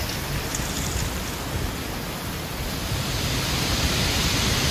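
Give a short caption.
Strong wind gusting through trees, with dry autumn leaves rustling and blowing in a steady hiss.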